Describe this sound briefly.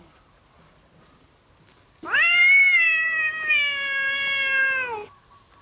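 Kitten meowing: three long, drawn-out calls, each falling in pitch, the last the loudest.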